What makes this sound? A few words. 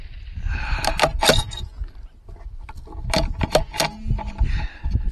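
rifle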